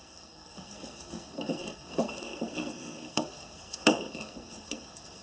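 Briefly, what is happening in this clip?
Light irregular clicks and taps as automotive oxygen sensors and their wire leads are handled and set down on a wooden workbench.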